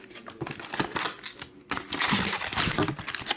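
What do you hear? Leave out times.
Cellophane shrink wrap being torn off a Topps Inception trading-card box and crinkled, with the cardboard box being opened and handled: a string of ripping and rustling noises.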